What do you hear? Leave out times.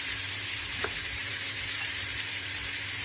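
Chicken drumsticks sizzling in hot oil in a nonstick frying pan: a steady frying hiss.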